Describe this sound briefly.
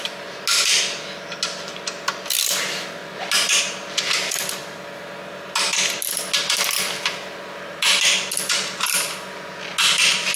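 Hand socket ratchet wrench clicking in quick back-and-forth strokes as bolts are run down into an aluminium engine block.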